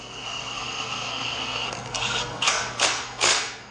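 Makita cordless impact driver driving a two-inch square-drive screw into a plywood stop block: a steady motor whine for about two seconds, then three or four short loud bursts near the end.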